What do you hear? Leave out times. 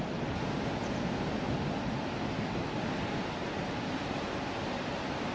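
Steady road and wind noise from a car driving on a narrow paved lane.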